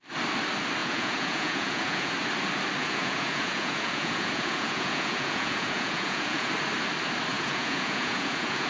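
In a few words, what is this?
river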